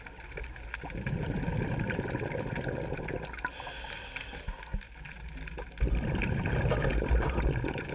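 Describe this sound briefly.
Scuba diver breathing through a regulator underwater.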